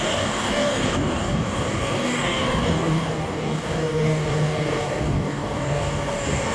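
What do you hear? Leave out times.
Class 465 Networker electric multiple unit running along the platform.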